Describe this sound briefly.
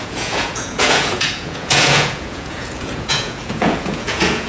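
Restaurant clatter.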